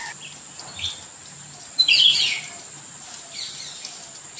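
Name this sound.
bird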